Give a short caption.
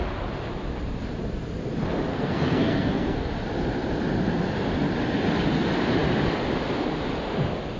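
Surf breaking and washing up a sandy beach, swelling and easing as each wave comes in. Gusty wind buffets the microphone with a low rumble.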